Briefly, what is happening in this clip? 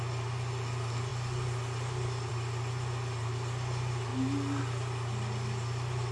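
Steady low hum under a faint, even hiss.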